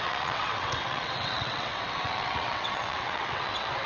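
Ball thumps and bounces repeating over the steady din of a large indoor sports hall.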